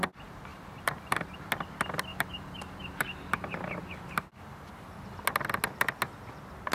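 Outdoor ambience with faint repeated bird chirps and a run of sharp, irregular clicks and taps, several half a second in clusters, with abrupt cuts between takes.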